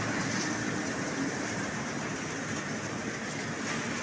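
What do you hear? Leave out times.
Impact pulverizer running steadily while grinding turmeric into powder.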